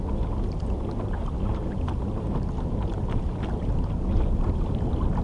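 A pedal-drive fishing kayak under way through calm water: a steady low rush of water along the hull, with faint scattered light clicks.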